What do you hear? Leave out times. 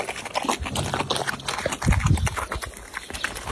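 Young pig chewing and crunching watermelon with its mouth open: a rapid, uneven run of smacking clicks.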